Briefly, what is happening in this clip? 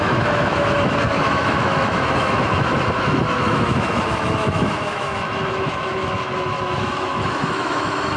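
Sur-Ron electric dirt bike's motor whining, rising in pitch as it accelerates from almost a standstill, with rushing wind and tyre noise building as speed climbs.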